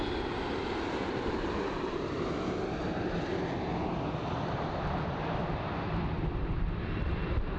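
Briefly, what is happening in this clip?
Jet airliner on landing approach, the twin rear-mounted turbofans of a McDonnell Douglas MD-80-series, running with a steady loud roar as it passes close.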